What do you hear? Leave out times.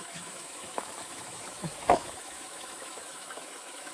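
Shallow stream water running steadily, with a few short sharp sounds.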